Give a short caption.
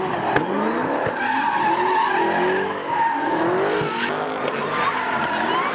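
Muscle cars doing donuts: engines revving up and down over the squeal and skid of spinning tyres.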